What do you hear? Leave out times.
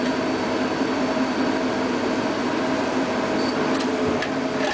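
Mazak Integrex 200SY CNC turn-mill centre running: a steady mechanical whirr with a constant hum from the spindle and drives.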